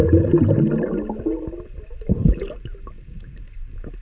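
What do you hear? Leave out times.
Underwater sound heard through a camera's waterproof case.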